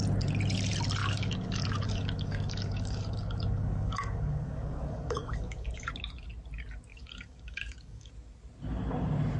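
Brewed liquid draining through the valve of a bottom-release brewer into a glass mug: a soft, crackly trickle at first, a sharp clink about four seconds in, then thinning to scattered drips. A low steady hum runs underneath, stopping for a couple of seconds near the end.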